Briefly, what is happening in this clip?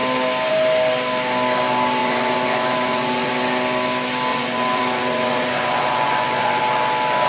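Machinery running in a workshop: a steady whirring hiss with several held tones that shift slightly in pitch a couple of times.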